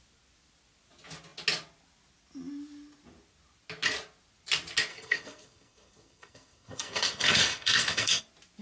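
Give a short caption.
Crafting supplies being handled on a tabletop: a few light taps and clicks.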